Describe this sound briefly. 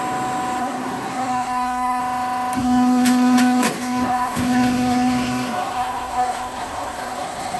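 Half-round gutter roll forming machine running, a steady mechanical hum with high constant tones.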